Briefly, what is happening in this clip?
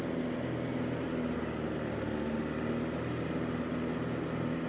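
Kubota G6200H diesel garden tractor running steadily while mowing tall grass, its pitch sagging briefly a couple of times as it takes on load.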